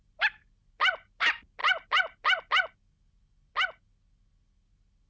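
A small dog barking in short, high yaps, each dropping slightly in pitch: a quick run of seven, then one more after a pause of about a second.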